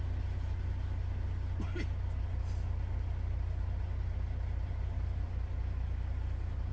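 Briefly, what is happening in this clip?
Kenworth semi truck's diesel engine idling steadily, a deep even hum.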